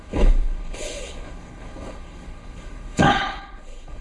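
Taekwondo kicks and strikes: a soft thud of a foot landing on the foam mat about half a second in, a swishing rustle of the uniform, then a loud sharp snap a little after three seconds as a technique is thrown.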